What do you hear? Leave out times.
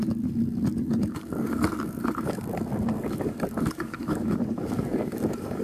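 Riding a bicycle: wind buffets the microphone over the rumble of the tyres, with frequent small knocks and rattles from the bumpy ride.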